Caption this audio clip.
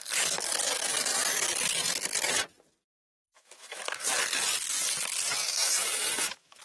Sound effects > Objects / House appliances
Tearing up the paper 1
The sound of paper tearing. Recorded using Tascam Portacapture X8. Please write in the comments where you plan to use this sound. I think this sample deserves five stars in the rating ;-)